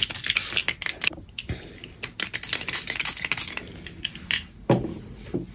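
Distress Oxide pump-spray bottles spritzing ink through a stencil: a faint, quick run of small clicks from the spray nozzles with short hissy puffs.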